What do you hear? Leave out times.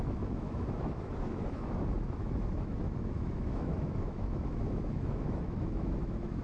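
KTM 1290's V-twin running under a steady, heavy rush of wind over the microphone while riding at speed, its pitch drifting up and down a little as the throttle changes.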